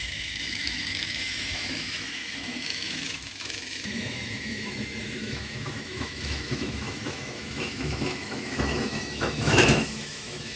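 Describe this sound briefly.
Toy train running on its track.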